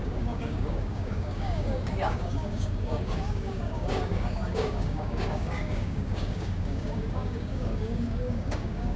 Schönenberg - Motorradtreff, Parkplatz / bikers place, parking
21.05.2009 beliebter rastplatz für motorradfahrer, insb. an wochenenden und feiertagen
popular resting place for bikers, esp. on weekends and holidays